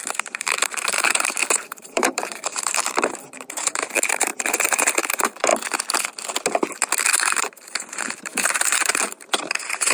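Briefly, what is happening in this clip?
Clear plastic blister packaging crinkling, crackling and tearing as it is pulled apart by hand, in irregular bursts with a few sharp snaps.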